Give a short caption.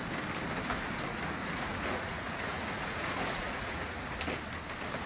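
Steady rain falling on wet ground, leaves and puddles: a constant hiss with many close individual drops ticking through it.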